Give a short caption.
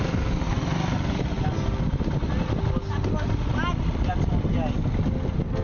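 Motorcycle engine of a tricycle (motorcycle with sidecar) running steadily as it is driven, with people's voices over it.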